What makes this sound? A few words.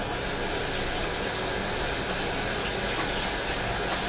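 water tap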